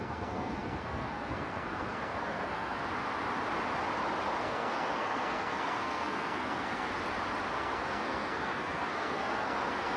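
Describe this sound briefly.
Steady road and wind noise from a car driving through city traffic.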